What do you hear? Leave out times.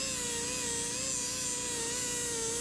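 Pneumatic 1/4-inch die grinder with a flap wheel grinding an aluminum block: a high whine whose pitch drops and wavers as the wheel is pressed into the metal.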